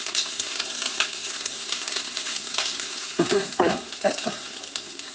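Chopped vegetables with ginger and garlic sizzling in hot sesame oil in a wok: a steady frying hiss with many small crackling pops. A short louder sound comes about three and a half seconds in.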